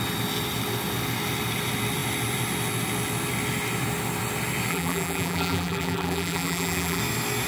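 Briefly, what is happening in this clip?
Large floor-standing band saw running and cutting a thick wooden board along a curve.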